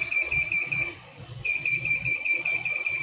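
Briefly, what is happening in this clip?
A match struck with a sharp click.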